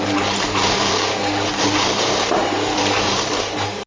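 Electric stand mixer running steadily, its motor giving a low hum while the hook works flour and water into a stiff dough in the stainless steel bowl. A few knocks come from the dough hitting the bowl.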